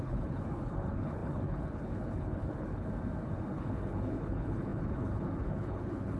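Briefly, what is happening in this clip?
Car driving along: a steady rumble of engine and tyres on the road.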